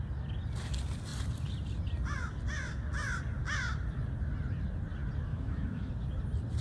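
A crow cawing four times in quick succession, about two seconds in, over a steady low rumble.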